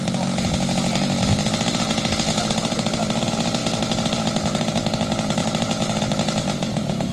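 Model aircraft engine running steadily on the ground, with a buzzing, chainsaw-like note.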